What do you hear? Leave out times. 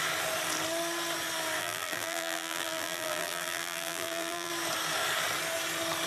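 Immersion (stick) blender running steadily, puréeing a thick tomato sauce in a pot. Its motor whine holds a steady pitch, with slight dips as the blade head works through the sauce.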